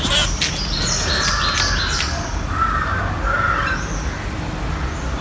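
Birds calling: a quick run of short, high chirping notes, then two longer, harsher and lower calls.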